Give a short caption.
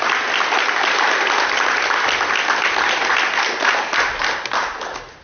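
Audience applauding.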